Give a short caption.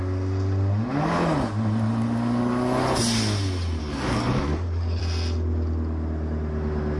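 Turbocharged Ford Escort's 1.6 Zetec Rocam four-cylinder engine running at a steady driving note.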